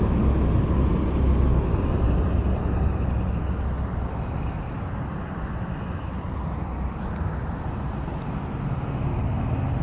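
Steady low rumble of road traffic crossing the highway bridge overhead, swelling as vehicles pass, louder at first and again near the end. A few faint clicks come in the second half.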